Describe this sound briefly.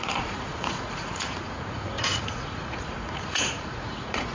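Scattered sharp clicks and small plastic snaps as needle-nose pliers pry at the gear-lever boot surround of a hard plastic centre-console panel.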